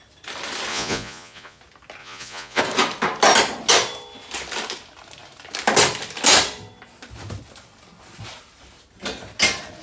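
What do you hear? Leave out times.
Black steel sections of a 7blacksmiths roof-rack basket being lifted out of a cardboard box and set down on a table: irregular metal clanks and rattles mixed with cardboard and plastic-bag rustling.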